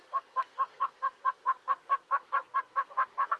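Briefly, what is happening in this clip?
Southern yellow-billed hornbill calling. A few spaced single notes come first.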